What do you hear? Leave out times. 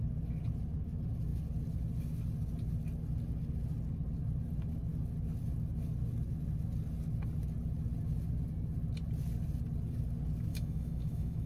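Steady low hum of a car's engine idling, heard from inside the cabin. A few faint crackles come from gloved hands tearing crispy fried chicken.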